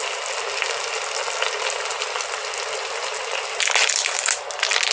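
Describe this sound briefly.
Thick, sugary gochujang-ketchup sauce sizzling and bubbling around fried mochi in a frying pan, a steady crackly hiss.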